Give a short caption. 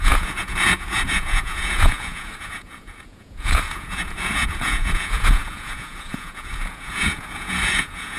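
Handling noise from a GoPro strapped to a dog's back: steady rubbing and rustling of the mount against fur and harness as the dog moves, with scattered dull knocks.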